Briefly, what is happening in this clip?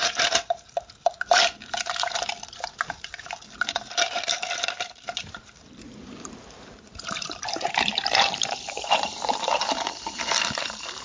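Ice cubes clinking and rattling against a drinking glass.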